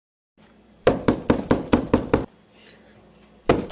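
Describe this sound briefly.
A car engine running.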